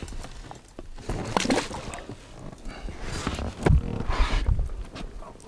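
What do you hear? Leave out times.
Irregular knocks and rustling from handling a fish stringer aboard an inflatable boat, with water splashing as the stringer holding caught pike is lowered over the side into the river.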